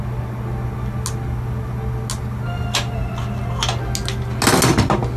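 Scattered light clicks of wires and hand tools being handled against metal electrical junction boxes and conduit, with one short, loud clatter about three-quarters of the way through.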